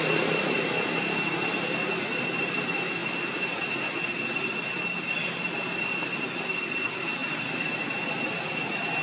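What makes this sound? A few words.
insects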